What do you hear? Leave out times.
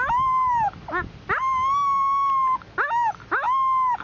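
Three-week-old Rottweiler puppy howling in displeasure.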